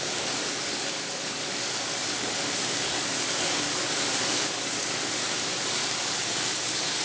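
Snow goose breasts with onions and garlic frying in hot olive oil in a skillet: a steady, even sizzling hiss.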